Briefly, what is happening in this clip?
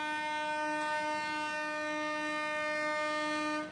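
WDM-3D diesel locomotive departing with its engine running.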